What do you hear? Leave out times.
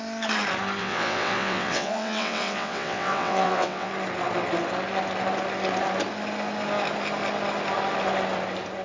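Immersion blender motor running in a pot of fruit and syrup, puréeing peach slices and grapes.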